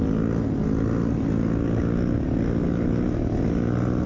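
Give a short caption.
Small single-cylinder mini bike engine running hard at high revs under way, with wind noise on the microphone.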